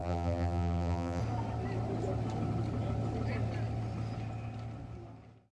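Outboard motor of a small open boat running steadily, with people's voices faintly under it; the sound fades out near the end and stops.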